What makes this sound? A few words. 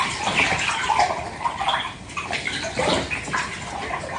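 bath water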